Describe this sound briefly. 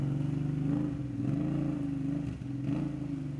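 2005 Kawasaki Brute Force 750's V-twin engine with a Muzzy aftermarket exhaust, running hard and steady as the lifted quad wades through deep mud on 30-inch Silverback tires.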